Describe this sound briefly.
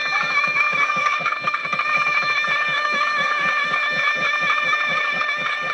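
Temple hand bell rung rapidly and without pause during an arati, its ringing tones held steady.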